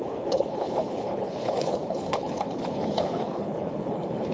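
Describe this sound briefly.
Steady water sloshing and lapping against a kayak hull, with scattered small knocks and clicks as a fish is brought alongside and lifted into a landing net.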